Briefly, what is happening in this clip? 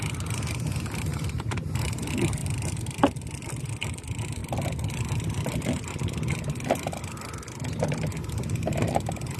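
Steady low rumble with frequent irregular knocks and clicks from a heavy boat rod and reel being worked while fighting a fish, with a few sharper knocks.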